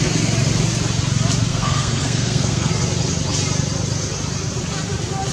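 A steady low hum under outdoor background noise, with faint, indistinct voices in the distance.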